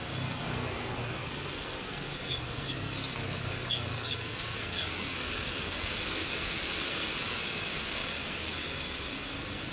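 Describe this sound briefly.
Outdoor ambience: a steady low rumble like distant road traffic.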